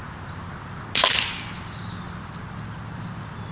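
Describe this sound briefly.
Beeman R-7 spring-piston air rifle shots and pellets striking a steel spinner target.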